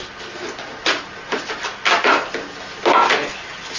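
Cardboard box being opened by hand: a few short rustling scrapes as the lid and flaps are pulled open and the inner box is drawn out. The loudest comes a little after three seconds in.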